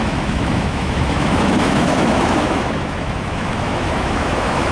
富岡里, Taitung City - rock and the waves
Sound of the waves, Aircraft flying through, The weather is very hot, in the coast near the fishing port
Zoom H2n MS +XY